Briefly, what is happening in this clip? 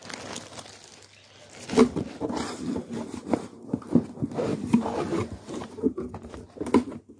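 A cardboard shipping box being opened by hand. First a blade scrapes through the packing tape in short strokes.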